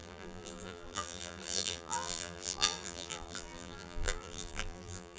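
Chewing of yamin noodles, with scattered small clicks of a metal fork against a ceramic plate and a louder clink a little past three and a half seconds in.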